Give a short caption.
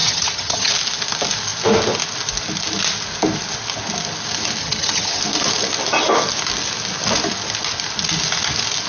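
Whitebait fritter of whitebait and egg sizzling in butter in a non-stick frying pan, with a steady high hiss. A plastic slotted spatula scrapes and taps against the pan again and again as the fritter is pushed into shape.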